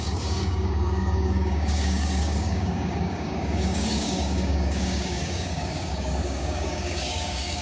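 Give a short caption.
Diesel locomotive approaching and sounding its air horn.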